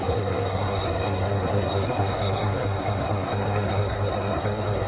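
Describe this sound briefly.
Train running slowly through a station, heard from on board.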